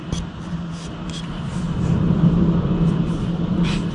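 Low rumble of distant thunder, swelling about two seconds in, with a few light ticks scattered through it.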